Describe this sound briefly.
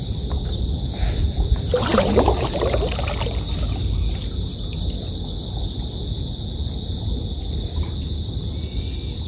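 Steady, high-pitched insect chorus over calm water, with the faint dips and drips of a stand-up paddle's strokes.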